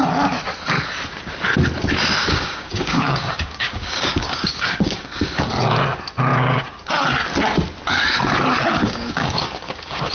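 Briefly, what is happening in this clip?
Beagle puppy's play growls and yips, in short irregular bursts, as it wrestles with and mouths a man's hand.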